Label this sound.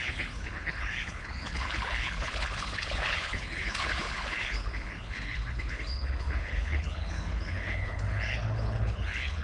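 ducks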